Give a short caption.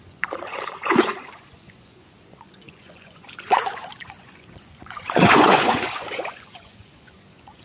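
Hooked rohu thrashing at the surface of shallow water.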